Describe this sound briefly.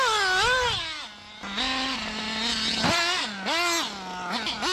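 Nitro engine of a Kyosho Inferno MP10 TKI2 1/8 buggy, a REDS engine with tuned pipe, revving hard.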